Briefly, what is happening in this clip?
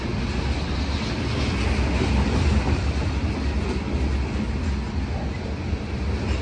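CSX freight train rolling past: a low rumble with railcar wheels clattering on the rails.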